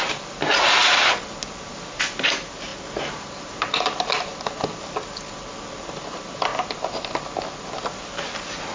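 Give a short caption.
Small plastic Lego bricks clicking and rattling as they are handled, pulled apart and pressed back onto the baseplate walls.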